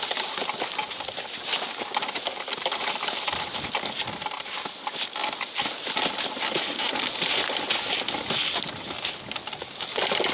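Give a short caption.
Airflow over a hang glider in flight hitting the camera's microphone: an uneven hiss full of small crackles and rattling clicks.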